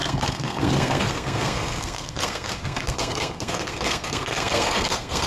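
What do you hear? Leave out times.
Clear plastic cover film on a diamond painting canvas crinkling and rustling in irregular crackles as it is lifted and handled.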